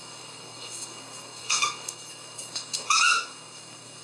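Squeaker in a plush moose dog toy squeaking as a dog bites it: one short squeak a little before two seconds in, then a louder, longer, wavering squeak about three seconds in.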